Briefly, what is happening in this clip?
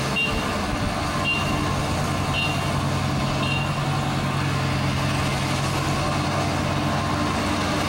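ISEKI combine harvester's engine running steadily at working speed.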